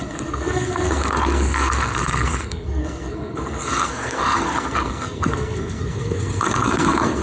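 Dry cement blocks crumbled and rubbed between bare hands, with gritty crunching and scraping as the powder sifts down; the loudest crumble comes near the end.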